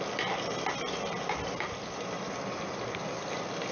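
Cumin seeds and dried red chillies sizzling in hot oil in a pressure cooker as a tadka is tempered, while a metal spoon stirs and clinks against the pot about four times in the first two seconds.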